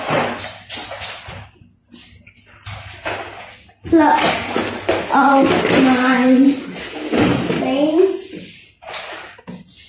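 Mostly a child's voice talking, in short bursts with pauses. A single sharp knock about six seconds in is the loudest sound.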